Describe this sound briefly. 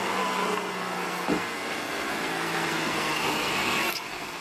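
Ford Transit hearse's engine running steadily as the van rolls slowly up close.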